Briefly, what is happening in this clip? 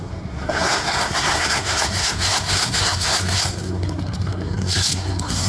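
Long-handled metal mesh sand scoop being dug into a shallow stream's gravel bed and shaken in the water.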